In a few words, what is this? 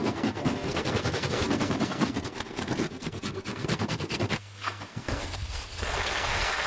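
food preparation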